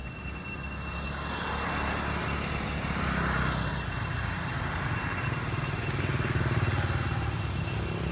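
A motor vehicle passing on the road: engine rumble and tyre noise that swell over a few seconds, followed by a steady low rumble.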